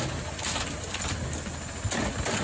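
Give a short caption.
Front-loader garbage truck with a carry-can cart attachment.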